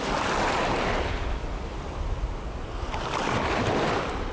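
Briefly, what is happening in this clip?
Ocean surf breaking on a sandy beach.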